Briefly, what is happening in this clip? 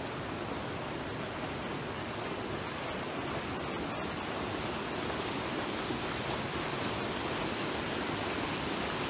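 Rocky mountain stream rushing over stones and between boulders: a steady, even rush of water.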